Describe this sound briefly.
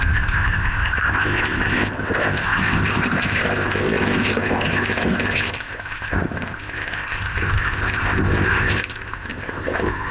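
Water noise heard through a camera held just under the surface of a river: a steady wash and gurgle of moving water.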